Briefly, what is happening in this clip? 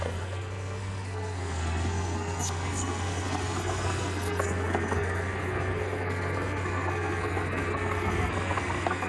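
Heavy diesel engine of earthmoving machinery running steadily with a low drone, with scattered light clicks and rattles over it.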